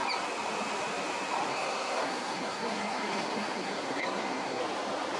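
Steady outdoor background hiss with two brief, faint high chirps, one just after the start and one about four seconds in.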